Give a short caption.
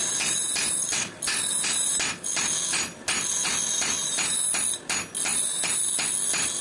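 Metalworking in a workshop: a bench grinder grinding steel with rapid strikes over it.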